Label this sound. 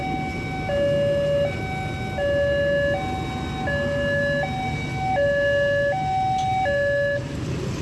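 level crossing alarm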